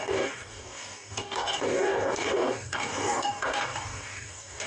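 Metal spatula stirring onions, garlic and ginger in hot oil in an aluminium pressure cooker, scraping and clinking against the pot at irregular moments, with the oil sizzling underneath.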